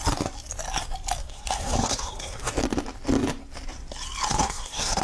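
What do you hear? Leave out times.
Thin discs of clear ice bitten and chewed close to a clip-on microphone: a dense, continuous run of sharp cracks and crunches.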